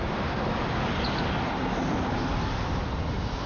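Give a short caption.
Electric go-kart running on the track: a steady rumble with wind noise on the microphone.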